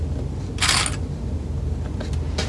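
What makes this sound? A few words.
sewing clips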